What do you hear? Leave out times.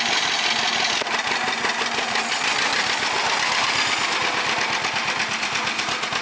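John Deere 50's two-cylinder engine running with a steady, evenly spaced exhaust beat as the tractor drives.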